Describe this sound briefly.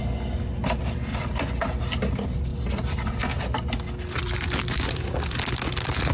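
Hands working on a rear brake caliper: scattered small clicks and taps of metal brake parts, over a steady low background rumble.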